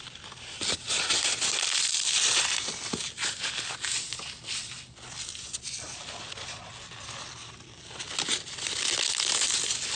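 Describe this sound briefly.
Dry floral foam, dusted with gym chalk and baby powder, crunching and crumbling as hands squeeze and press broken chunks. The crackle comes in irregular bursts with quieter gaps between them.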